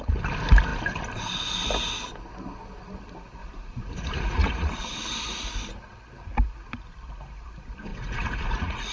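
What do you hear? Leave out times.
Scuba diver breathing through a regulator underwater.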